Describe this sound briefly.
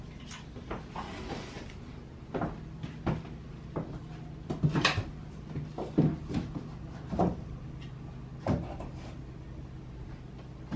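Drywall being cut and handled on a work surface: a string of irregular knocks and taps.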